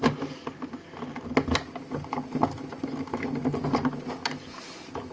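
Hard plastic parts of a transforming robot-dinosaur toy figure clicking and knocking as it is handled: an irregular string of small clicks, the sharpest about one and a half seconds in.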